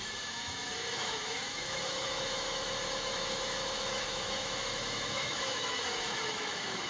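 Solar boat's electric drive motor running under the lever of a newly wired speed controller: its whine climbs to a steady pitch over a rush of noise, then falls as the motor slows in the last couple of seconds.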